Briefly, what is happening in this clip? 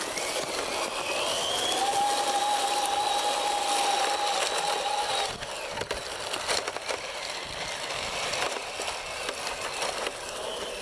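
3D-printed 1/12-scale Spyker KAT radio-control tracked dump truck driving over hard, crusty snow and dirt. Its drive whines over the rattle of its tracks.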